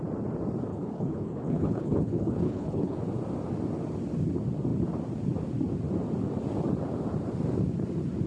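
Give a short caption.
Wind buffeting the microphone over the steady rush of breaking surf, loud and unbroken.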